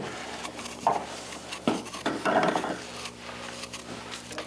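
Kitchen utensils being handled on a countertop: scattered light knocks and clinks of measuring spoons, cups and bowls being set down and moved, over a low steady electrical hum.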